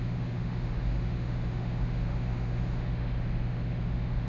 內埤路, Su'ao Township - walking on the Road
walking on the Road, Traffic Sound